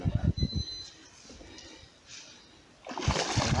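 A hooked carp thrashing and splashing at the surface close to the bank, starting suddenly about three seconds in. The angler takes it for a ghost carp. A man's exclamation comes in at the end.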